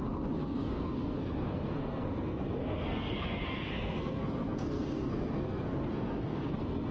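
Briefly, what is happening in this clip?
Darkoaster roller coaster train running along its track, a loud, steady rumble heard from the front row.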